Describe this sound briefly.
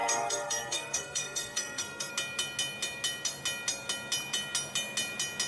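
Amtrak Vermonter train's air horn sounding for a crossing: a faint blast.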